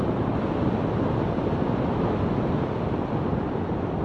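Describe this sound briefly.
Steady rushing wind and tyre noise of a 2002 BMW E46 330Ci driving at road speed, with no engine note standing out.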